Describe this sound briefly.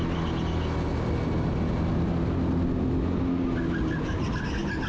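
Motors running without a break, their pitch slowly rising and falling, with repeated short high-pitched squeals over them.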